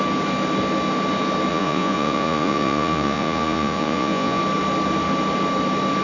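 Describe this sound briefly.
A steady mechanical hum with a thin, constant high whine above it, unchanging throughout, with no distinct knocks or clicks from the hand work.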